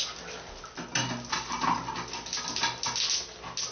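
Water from a leaking shower valve running and splashing onto the shower's tile, with small knocks as the shower handle is handled and fitted back onto the valve.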